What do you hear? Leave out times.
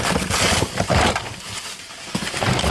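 Clear plastic stretch wrap crinkling, crackling and tearing as it is pulled off a cardboard box, in a long run of rustles and sharp crackles.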